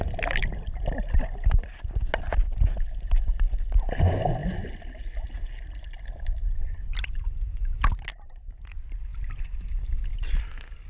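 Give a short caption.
Water recorded underwater by a swimmer's camera: muffled gurgling and swishing with bubbles and scattered sharp clicks.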